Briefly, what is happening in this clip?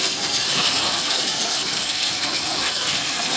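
Water running steadily: a continuous, even rushing hiss with no breaks.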